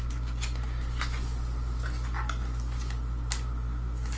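Sports trading cards being handled, making faint scattered clicks and rustles, over a steady low hum.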